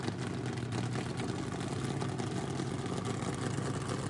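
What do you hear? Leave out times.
NASCAR Winston Cup race car's carbureted V8 running through temporary, unfinished boom tube exhaust collectors.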